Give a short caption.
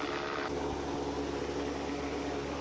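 Police helicopter flying close by: a steady drone of engine and rotor.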